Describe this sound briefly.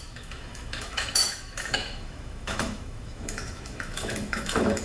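Metal clutch plates and rings from a 66RFE automatic transmission's clutch drum clinking and clattering as they are handled and set down on a metal workbench. It is a scattered series of sharp metallic clinks, some of them ringing briefly.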